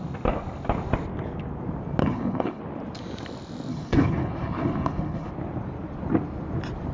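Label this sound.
fireworks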